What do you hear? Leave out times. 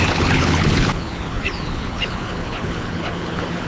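Outdoor ambience with birds calling in short, high, falling chirps over a steady background hiss.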